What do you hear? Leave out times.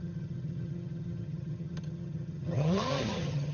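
2008 Honda CBR600RR's inline-four engine, fitted with a Two Brothers aftermarket exhaust, catching and settling into a steady idle.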